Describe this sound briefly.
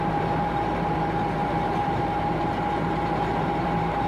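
The 2009 Gleaner A66 combine's AGCO Sisu six-cylinder diesel engine runs steadily with a constant hum of mechanical tones.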